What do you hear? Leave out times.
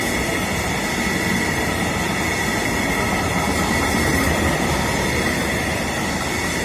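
Freight train of covered hopper wagons approaching and passing at speed close by.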